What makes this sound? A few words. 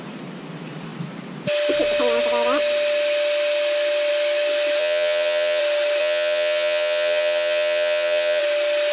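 heat gun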